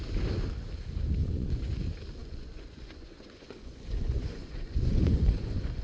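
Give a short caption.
Wind rushing over the microphone of a skier heading downhill, with the skis sliding over snow.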